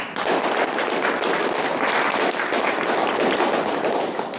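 Audience applauding, breaking out right away and dying down near the end.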